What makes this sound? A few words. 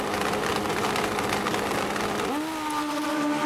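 motorcycle engine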